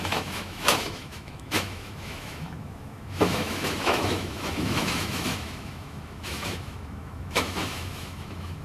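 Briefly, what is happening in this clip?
Plastic trash bags rustling and being shifted on a dumpster's steel floor.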